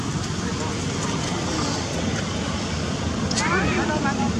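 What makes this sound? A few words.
outdoor ambience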